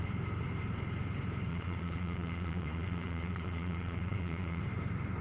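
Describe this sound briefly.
A machine running steadily: an unchanging engine-like drone with two steady high whining tones over it.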